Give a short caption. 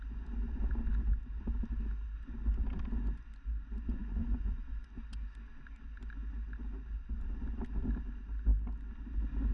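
Loud, uneven wind buffeting on the microphone over a steady rushing noise.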